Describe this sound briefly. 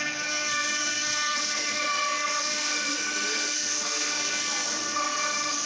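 Multi-head 4-axis CNC wood router, its spindles whining at speed as the bits carve the wooden legs.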